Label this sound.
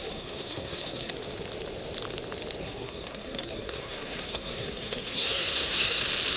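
frying pan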